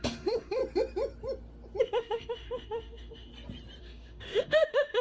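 A person laughing hard in quick, rhythmic "ha-ha" pulses, in three runs, the last one near the end the loudest.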